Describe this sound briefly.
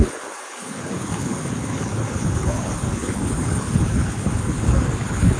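Indistinct voices over a loud, uneven low rumble, broken by three short drops to silence.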